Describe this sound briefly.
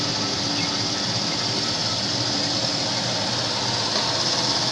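Aluminium welding wire drawing and layer-winding machines running.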